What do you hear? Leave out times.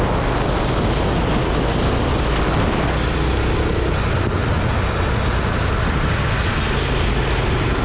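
Go-kart engine running at speed on a track, mixed with heavy wind buffeting on the microphone; the sound is loud and steady throughout.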